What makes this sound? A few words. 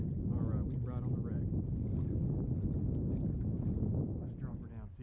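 wind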